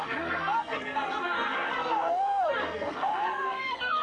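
A small crowd of people all talking and calling out at once, many voices overlapping with high-pitched exclamations, as they greet and hug someone.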